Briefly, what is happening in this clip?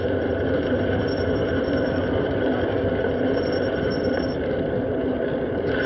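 Steady road and wind noise of a bicycle rolling along a street, picked up by a camera mounted on the bike.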